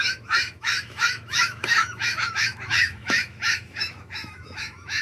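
Four-week-old American bully puppies crying in short, high-pitched squeals, about three or four a second: hungry puppies waiting to be fed.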